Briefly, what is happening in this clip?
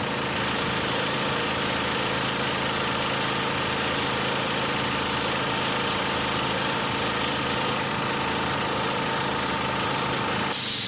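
Honda GX160 single-cylinder engine running a Rolair air compressor pump steadily.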